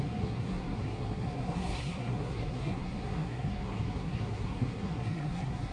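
Cabin noise inside a Siemens C651 metro train pulling into a station and coming to a stop: a steady rumble with a thin, steady tone that cuts off near the end.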